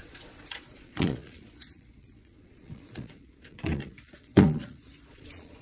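A handful of sharp clicks and knocks from a hand handling bathroom fixtures, the loudest about four and a half seconds in.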